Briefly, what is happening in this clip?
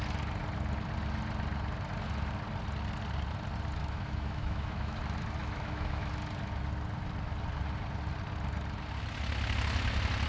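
David Brown tractor diesel engines running steadily under load while working maize stubble with a plough and a rotavator.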